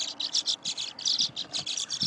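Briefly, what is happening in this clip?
Tree swallows calling.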